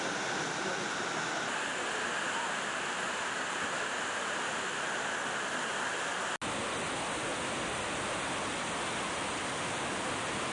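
River water rushing over rocks in white-water rapids, a steady loud rush with a split-second break about two-thirds of the way through.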